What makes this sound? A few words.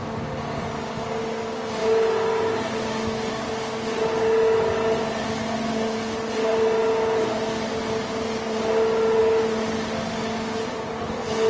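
amusement ride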